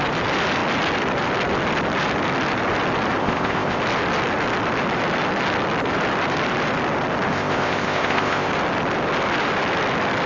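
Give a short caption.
Diesel farm tractor engine running steadily as it tills a flooded paddy field, mixed with wind buffeting the microphone.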